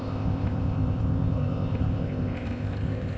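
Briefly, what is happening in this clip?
A steady engine drone at an even pitch.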